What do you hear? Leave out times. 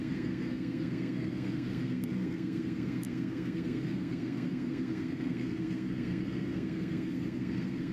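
Steady cabin noise of a Boeing 787-8 airliner taxiing with its engines at idle, heard from inside the passenger cabin: an even, mostly low hum with no change in level.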